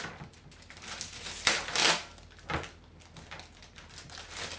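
Clear plastic wrapping around a computer speaker crinkling and rustling as it is handled, in irregular bursts, the loudest about one and a half seconds in.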